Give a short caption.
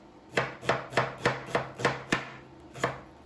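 Chef's knife chopping red onions on a bamboo cutting board.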